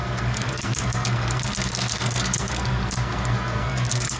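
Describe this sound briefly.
Sliced garlic chives, onion and carrot sizzling in a frying pan.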